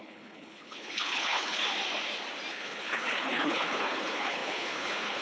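Ocean waves breaking on the beach: the rush of a wave builds about half a second in, surges again a couple of seconds later, then slowly eases as the wash spreads out.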